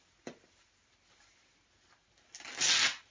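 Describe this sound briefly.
Quilted down jacket's fabric being ripped and pulled apart by hand: about eight short tearing sounds spread out, with quiet between them.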